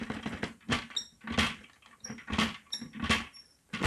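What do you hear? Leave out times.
Dry red lentils being poured and scattered onto a rug: bursts of grainy pattering and sharp clicks with a few louder taps, broken by short pauses.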